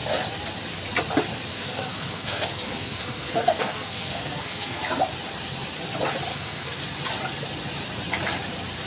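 Water sloshing and splashing as a metal pail is scooped through the water at the bottom of a well, with short splashes and knocks every second or so.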